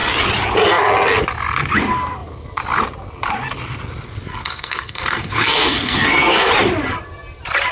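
Electric RC truck accelerating up a plywood ramp in two bursts of motor and tyre scrub, about half a second in and again past the middle, with a few sharp knocks as the truck hits the wood.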